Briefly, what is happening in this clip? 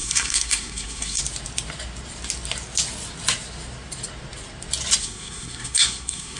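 Vinyl stencil under transfer tape being handled and burnished with a plastic scraper card: scattered light clicks and crinkles.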